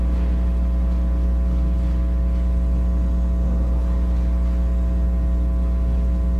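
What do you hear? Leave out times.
Steady electrical mains hum with its overtones, at an even level.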